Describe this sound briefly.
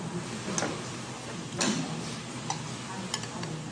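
Scattered light clicks and taps of tableware at a meal table.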